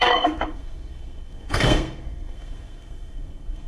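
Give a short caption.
Frigidaire Gallery microwave being loaded and started: a glass Pyrex measuring cup is set down inside with a ringing clink.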